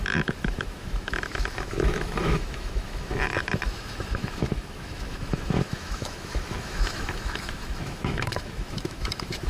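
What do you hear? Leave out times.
Wind buffeting the microphone over waves washing against jetty rocks, with many sharp clicks and knocks scattered through.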